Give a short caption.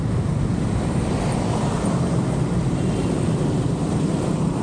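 Steady low rumble of engine and road noise from a car being driven.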